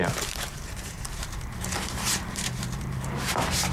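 Rustling and crinkling of a case and papers being handled on a desk, with a sharp click about three and a half seconds in.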